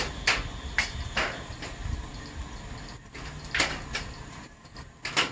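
Separate sharp knocks and clatters, irregularly spaced about a second apart, as wooden hive-box boards and a claw hammer are handled on a workbench.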